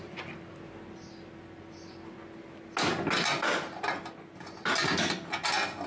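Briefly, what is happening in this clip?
Hands handling a sheet-metal MCB distribution box and its cover, making many irregular clicks, taps and scrapes of metal on metal and plastic.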